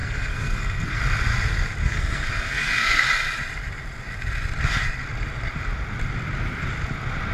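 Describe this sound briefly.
Skis sliding and scraping over hard, icy snow, a steady hiss that swells and eases several times during the run, with wind rumbling on the microphone underneath.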